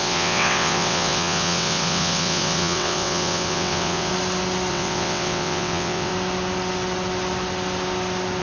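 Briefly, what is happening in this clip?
Ride-on floor scrubber running as it scrubs: a steady motor hum under an even hiss.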